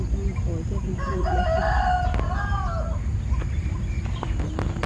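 A rooster crowing once, a single call of about two seconds that rises and then falls. A few sharp clicks come near the end.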